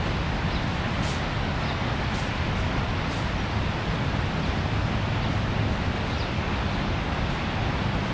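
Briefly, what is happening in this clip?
The Rhine Falls waterfall: a steady, unbroken rush of heavy falling water, full and deep, holding an even level throughout.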